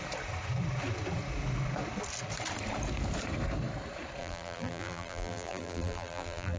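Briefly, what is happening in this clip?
Low, uneven rumble and water noise aboard a small fishing boat at sea, with a few short knocks.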